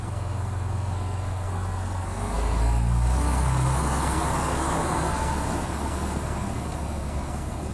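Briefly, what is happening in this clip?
Single-car diesel railcar idling.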